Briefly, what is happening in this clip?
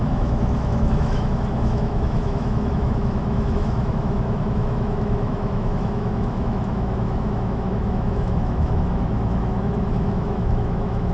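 Solaris Urbino 12 III city bus's diesel engine and ZF automatic gearbox running steadily.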